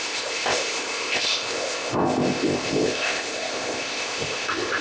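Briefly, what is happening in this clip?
Meat, chopped herbs and spices frying in oil in a stainless steel pot: a steady low sizzle, with a few light knocks and clicks.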